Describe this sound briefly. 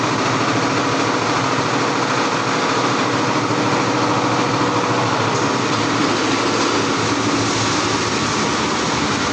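Plastic agglomerator running steadily, its motor-driven rotor churning HD fishing-net scrap into granules that discharge from the side chute.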